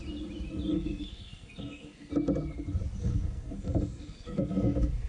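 Woodland birds chirping in short descending calls over a low, uneven rumbling noise, with a few faint clicks.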